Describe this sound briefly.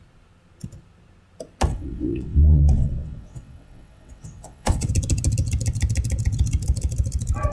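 Computer keyboard typing.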